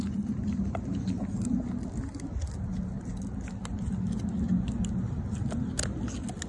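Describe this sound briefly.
Cane Corso x Presa Canario puppy gnawing a wooden stick: scattered sharp cracks and clicks of teeth on wood, over a low steady rumble.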